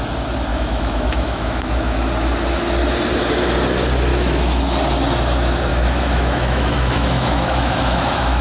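Highway traffic: heavy road vehicles running past, a low engine rumble with tyre and road noise that swells about three and a half seconds in.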